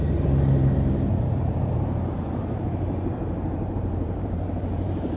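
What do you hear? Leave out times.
A steady low engine hum.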